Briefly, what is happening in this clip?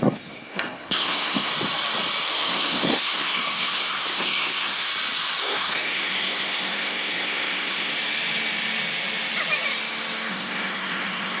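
Power equipment working wood, running with a steady hiss.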